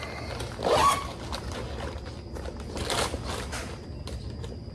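Zipper along the top of a soft tackle storage bag being drawn, with bags and packs of plastic baits handled. The loudest swish comes about a second in, and a weaker one around three seconds in, among small clicks.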